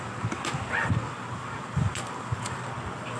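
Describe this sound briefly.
Foil wafer packets crinkling as a hand rummages through them in the tin and pulls out a rolled wafer.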